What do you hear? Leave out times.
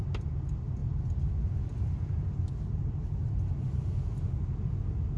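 Steady low rumble of engine and road noise inside a moving car's cabin, with a few faint light clicks here and there.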